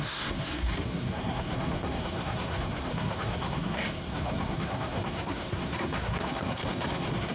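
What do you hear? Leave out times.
Coloured pencil shading on paper in quick back-and-forth strokes, faint, stopping briefly a few times.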